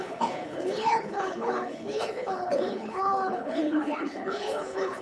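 Several young children chattering over one another, a constant mix of high-pitched little voices.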